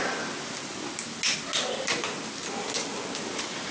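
A small elastic hair band being wrapped around the end of a braid by hand: a few faint, sharp snaps and clicks, the loudest about one and a half seconds in.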